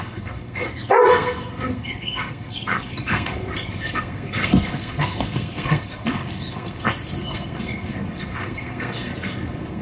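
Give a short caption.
Dogs play-wrestling, with loud, short barks.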